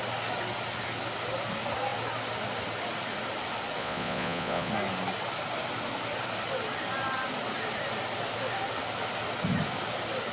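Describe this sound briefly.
A steady rush like falling water, with faint voices underneath.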